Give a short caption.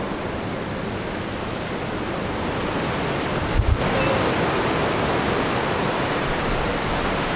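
Steady rushing of ocean surf breaking below the cliffs, mixed with wind.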